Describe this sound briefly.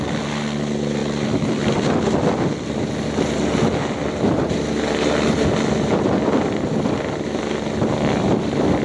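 UH-72 Lakota helicopter hovering low, its main rotor and twin turboshaft engines running steadily.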